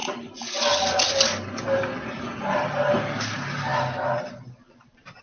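Rustling and handling noise on a laptop or webcam microphone as someone moves close to it and reaches across it, lasting about four seconds before dying away, with faint voices in the background.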